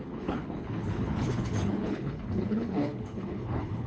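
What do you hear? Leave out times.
Vintage Los Angeles Railway electric streetcar rolling past close by, its steel wheels running on the rails with a steady low rumble and frequent clicks.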